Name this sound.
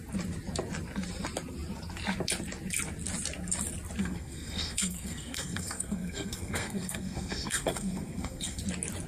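chewing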